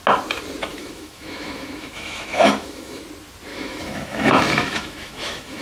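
Chef's knife slicing through raw beef fillet on a wooden chopping board: three cuts about two seconds apart, each a drawn stroke with the blade scraping against the wood.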